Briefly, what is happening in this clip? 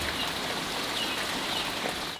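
Dry straw in a chicken nest box rustling and crackling as a hand gropes through it for eggs.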